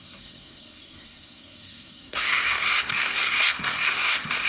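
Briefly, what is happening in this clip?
Yamaha 1800 cc supercharged jet-ski engine being turned over by its electric starter for a compression test.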